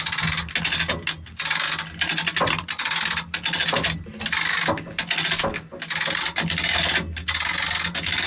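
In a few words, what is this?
come-along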